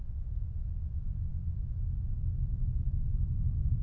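A steady, low rumbling drone from a horror film's soundtrack, getting a little louder in the second half.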